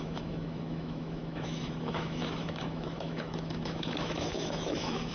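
Hands handling a large cardboard gift box: faint scattered taps and scrapes of fingers on the board, coming more often about three and a half to four and a half seconds in, over a steady low hum.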